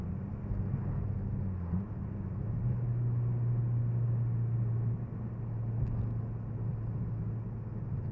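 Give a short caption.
Honda Civic Si's K20Z3 four-cylinder engine and road noise inside the cabin while cruising at about 45 mph, a steady low hum.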